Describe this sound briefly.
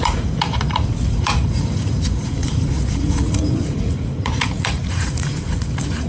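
Light clicks and clinks of hand tools and metal hardware being handled at a motorcycle engine, scattered and irregular over a low steady room hum.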